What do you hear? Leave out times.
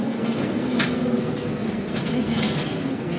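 Container gantry crane machinery at work: a steady hum from the drive motors that swells and eases, with several sharp knocks.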